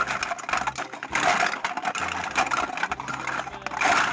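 Plastic toy fruit and food pieces clattering and scraping against each other and the sides of a plastic tub as hands stir them together: a continuous rattle of many small knocks.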